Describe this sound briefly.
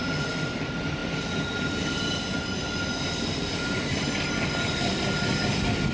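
Passenger train running round a curved railway viaduct, its wheels squealing on the curve over the rumble and clatter of the coaches on the rail joints.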